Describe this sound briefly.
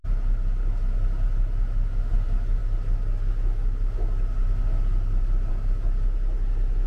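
Freightliner truck's diesel engine running steadily under way, heard from inside the cab.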